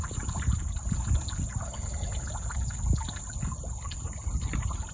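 Water sloshing and splashing irregularly as two common snapping turtles wrestle in shallow, duckweed-covered water, with a dull knock about three seconds in. A steady high insect buzz runs underneath.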